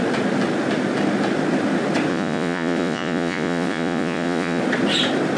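Soft, irregular little clicks and smacks, about two or three a second with a louder one near the end, as an African grey parrot is nuzzled and kissed against a person's face, over a steady low room hum.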